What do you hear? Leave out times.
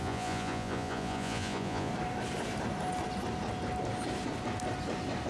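A distant SY-class 2-8-2 steam locomotive working as it approaches: a continuous rough rumble and hiss.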